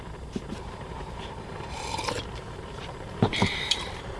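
Rice cake sticks shifted by hand on a small wire grill grate over a camp gas stove: light rubbing and scraping, with a louder cluster of knocks and scrapes about three and a half seconds in, over a steady low rumble.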